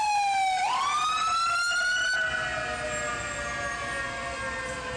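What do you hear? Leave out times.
Several fire truck sirens wailing at once, their pitch repeatedly winding up and sliding down, with passing fire engines running underneath.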